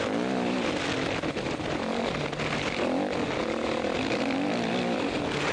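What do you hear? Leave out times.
Dirt bike engine heard from on board, revving up and down over and over as the rider accelerates, shifts and backs off along a rough trail.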